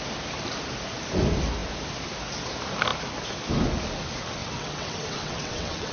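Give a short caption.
Steady hiss of rain falling.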